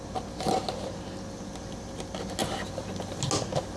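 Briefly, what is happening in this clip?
Scattered light clicks and taps of a cardboard trading-card blaster box being handled and its plastic wrap cut open with a small box cutter.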